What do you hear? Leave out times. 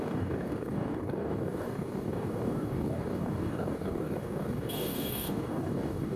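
Loud, steady wind buffeting the microphone, as on a moving ride in the open, with a few short high-pitched tones cutting through it.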